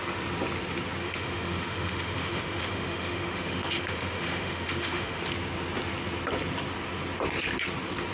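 Wooden spatula stirring chunks of chicken and mushrooms in broth in a clay pot: wet squishing, with a few sharp knocks of the spatula against the pot, the loudest a little before the end. A steady low hum runs underneath.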